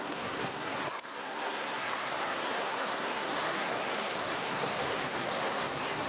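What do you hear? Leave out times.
Forest stream rushing over rock ledges and small cascades, a steady full rush of water.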